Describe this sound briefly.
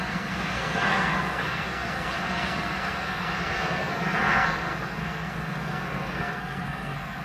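Steady low vehicle hum heard inside a car cabin.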